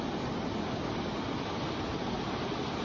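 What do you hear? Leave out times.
Rockfall from a steep cliff: a loud, continuous rushing rumble of rock and debris pouring down the face, steady throughout with no single impacts standing out.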